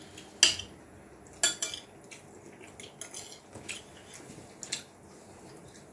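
Metal spoon and fork clinking against ceramic plates while eating: a handful of separate sharp clinks, the loudest about half a second in.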